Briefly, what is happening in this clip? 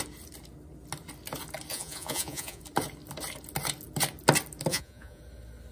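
Kitchen cooking sounds: sharp clinks and taps of an egg, spoon and utensils against a steel pot and a plastic measuring cup, scattered irregularly over a steady low hum.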